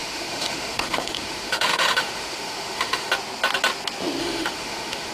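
Handling noise: irregular light clicks and rustles in two short clusters, as the small sketchbook and the camera are moved. They are heard over a steady faint background hiss.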